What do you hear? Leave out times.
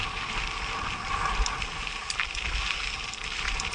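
Mountain bike riding a rocky dirt trail: tyres crunching on gravel and the bike rattling and knocking over bumps, over a steady high hiss.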